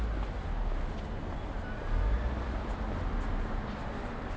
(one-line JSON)
{"title": "Ascolto il tuo cuore, città. I listen to your heart, city. Several chapters **SCROLL DOWN FOR ALL RECORDINGS** - It’s five o’clock on Saturday with bells in the time of COVID19: Soundwalk", "date": "2021-02-13 16:55:00", "description": "\"It’s five o’clock on Saturday with bells in the time of COVID19\": Soundwalk\nChapter CXXXI of Ascolto il tuo cuore, città. I listen to your heart, city\nSaturday, February 13th, 2021. San Salvario district Turin, walking to Corso Vittorio Emanuele II, then Porta Nuova railway station and back.\nMore than three months of new restrictive disposition due to the epidemic of COVID19.\nStart at 4:55 p.m. end at 5:36 p.m. duration of recording 40’53”\nThe entire path is associated with a synchronized GPS track recorded in the (kmz, kml, gpx) files downloadable here:", "latitude": "45.06", "longitude": "7.68", "altitude": "249", "timezone": "Europe/Rome"}